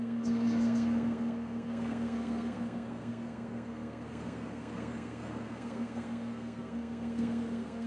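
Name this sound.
ship engine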